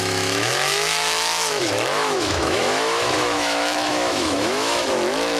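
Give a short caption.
Off-road racing buggy's engine revving hard on a steep dirt climb, its pitch swinging up and down over and over as the wheels lose grip and the buggy flips and tumbles backward down the slope.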